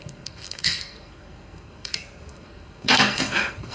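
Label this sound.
scissors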